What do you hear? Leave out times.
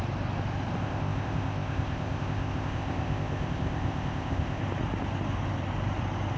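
A boat engine running steadily: a constant low hum with an even rushing noise over it.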